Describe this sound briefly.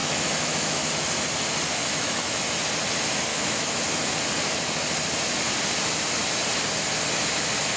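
Sawmill running steadily while sawing a large trembesi (rain tree) log, a constant low hum under a hiss.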